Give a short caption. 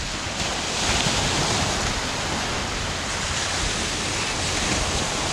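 Small surf waves washing onto a sandy beach, with gusty wind buffeting the microphone.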